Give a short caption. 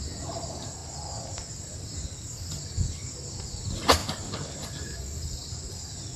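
Steady high-pitched insect chorus.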